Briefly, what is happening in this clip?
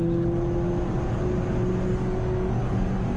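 Ford Fiesta ST's turbocharged 1.6-litre four-cylinder engine pulling hard under full throttle, its pitch climbing slowly, heard from inside the cabin over road and wind noise.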